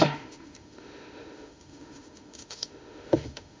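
Scissors cutting a piece off thick double-sided foam tape: faint, short snips, with one sharper snip a little before the end.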